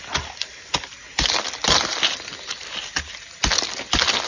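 Machete chopping at the spiny husk of a red-spined Dayak durian: sharp blade strikes in two pairs, each about half a second apart, with a few lighter taps between.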